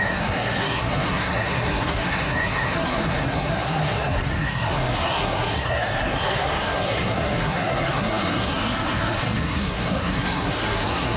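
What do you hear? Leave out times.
Jet engines of airliners at taxi power, a McDonnell Douglas MD-88 taxiing past close by: a steady rushing noise laced with high whining tones.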